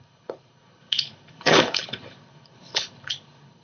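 A few short wet clicks and smacks while lipstick is put on lips held open. The loudest is a sharp smack a little before halfway, with two smaller ones near the end.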